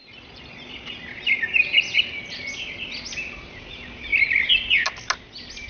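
Small birds chirping and twittering in quick, overlapping short calls, with two sharp clicks a little after five seconds in, the second one the loudest.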